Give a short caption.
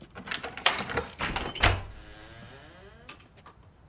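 Keys jangling and rattling in a door lock.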